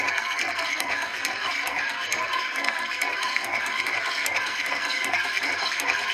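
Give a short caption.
Prototype oval-ring air engine mock-up running, its rotating oval ring driving the piston in and out of its cylinder, with a steady fast clatter over a steady tone. The builder puts the noise down to the piston being loose in the prototype cylinder.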